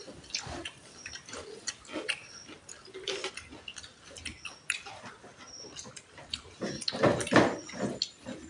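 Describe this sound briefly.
Several people eating rice and curry with their hands.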